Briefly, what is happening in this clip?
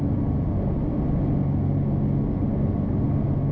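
Twin engines of a Sea Ray 400 Sundancer cruiser running steadily at speed, a deep even drone under the rushing of water and air from the wake.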